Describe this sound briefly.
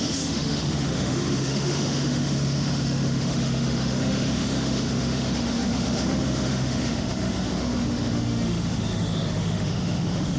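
Scania 142's 14-litre V8 diesel engine running steadily, heard from inside the cab.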